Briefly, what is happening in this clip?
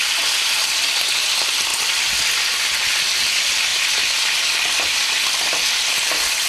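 Chicken pieces browning skin side down in hot olive oil and butter in a skillet, sizzling steadily with a few faint pops.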